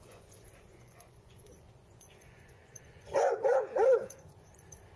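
Dog giving three quick, high, yipping barks in a row about three seconds in, eager to play.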